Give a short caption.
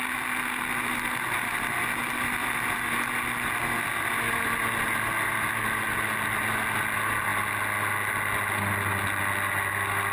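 Electric brushless outrunner motor (Exceed RC Rocket 3015, 1200kv) spinning a 9x4.5 APC propeller on an RC plane, heard from the plane itself: a steady motor hum that steps in pitch as the throttle changes.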